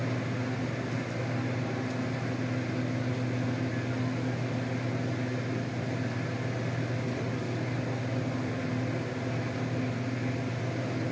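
Steady low machine hum, even and unbroken, like a fan or appliance motor running.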